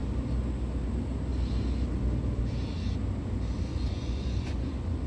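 Car driving along a road, heard from inside the cabin: a steady low rumble of engine and tyres, with a few short spells of higher hiss.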